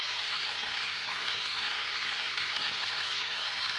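Choy sum and sliced meatballs sizzling steadily in a hot wok as they stir-fry.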